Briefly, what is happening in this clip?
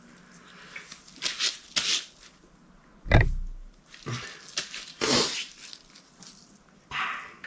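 Small metal clicks and knocks as the brake pedal and its spring are worked onto the moped frame.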